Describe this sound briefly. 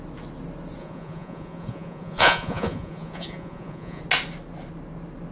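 Handling noise from a metal-bodied LED tube light on a tabletop: about seven separate sharp clicks and knocks.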